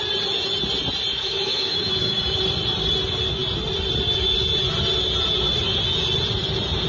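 A procession of scooters and mopeds riding slowly past, their engines rumbling under a continuous chorus of horns held down together, giving steady, slightly wavering tones.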